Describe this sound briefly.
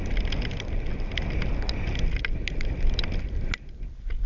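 Wind buffeting a handlebar-mounted camera microphone, mixed with a dog scooter's tyres rolling over a wet dirt track, as a steady low rumble with scattered small clicks.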